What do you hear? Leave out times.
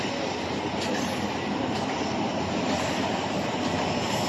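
Paper bag tuber and bottomer machines running steadily, a dense mechanical noise with scattered sharp clicks.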